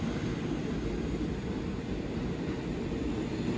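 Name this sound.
subway train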